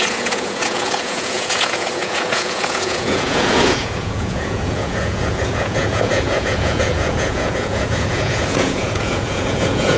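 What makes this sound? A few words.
cloth rubbing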